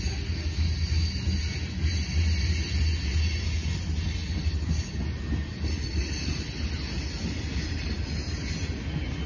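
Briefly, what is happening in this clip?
Passing freight train of covered hopper cars and tank cars rolling by on the rails, a continuous low rumble of wheels and cars.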